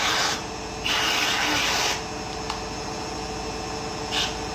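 Aerosol whipped-cream can spraying in hissing spurts: two longer sprays in the first two seconds, then two short squirts near the end.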